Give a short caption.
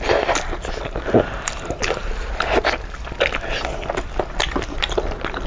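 Close-up eating sounds of braised chicken feet being bitten and chewed: wet bites and chewing with small crunches of the feet's cartilage, as irregular clicks with a few louder bites along the way.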